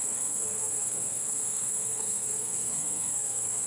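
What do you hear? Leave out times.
Steady high-pitched chorus of insects shrilling without a break, with a few faint clicks from a rifle scope being handled.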